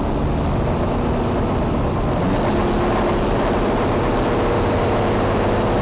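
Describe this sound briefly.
Detroit Diesel Series 60 12.7-litre inline-six diesel in a coach running under way, a loud steady drone.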